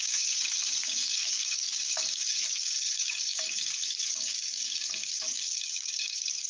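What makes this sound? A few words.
frying oil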